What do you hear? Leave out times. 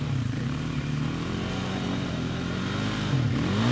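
Dirt bike engine under heavy load as the bike ploughs through a deep mud bog, its rear wheel spinning. The revs dip.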